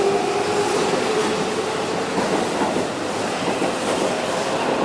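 Keihan 9000-series electric train (VVVF inverter car) running along the platform, with a motor whine that rises in pitch over the first couple of seconds, under steady wheel and rail noise as the cars go by.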